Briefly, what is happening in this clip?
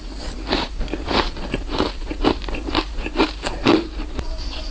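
Close-miked crunching and chewing of frozen flavoured ice in the mouth: clusters of rapid sharp crunches with each mouthful, thinning out between bites.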